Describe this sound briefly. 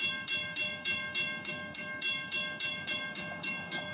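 Railroad crossing's WCH mechanical bell ringing in a steady, even stroke rhythm as the crossing is activated.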